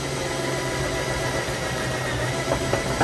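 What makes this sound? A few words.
power tool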